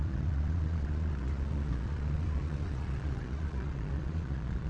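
Idling engine: a steady low hum.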